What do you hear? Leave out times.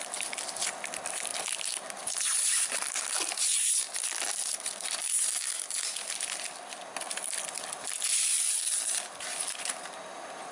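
Thin plastic packaging crinkling and crackling as it is handled and pulled off the drive by hand.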